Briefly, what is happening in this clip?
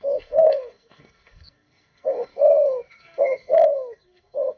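Spotted dove (tekukur) cooing over and over, a lure call for drawing in wild doves. The low coos come in quick pairs.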